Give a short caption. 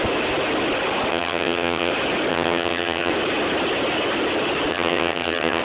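Jawa Babetta 207 moped's 50 cc two-stroke single-cylinder engine under way.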